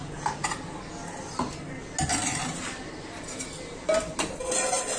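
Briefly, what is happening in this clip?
Steel spoon clinking and scraping against a metal tin and a steel pan while sugar syrup is spooned over fried bread: a few separate clinks.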